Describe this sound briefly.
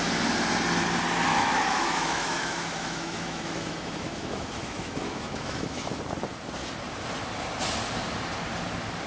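SA102 diesel railbus pulling out and passing close by.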